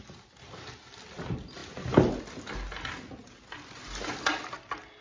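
Rummaging in a plastic storage tote: irregular rustling and scraping of items being moved about, with light knocks and one sharper knock about two seconds in.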